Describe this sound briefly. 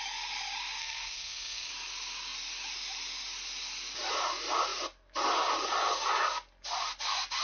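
A spray bottle spraying in a steady hiss with two brief breaks.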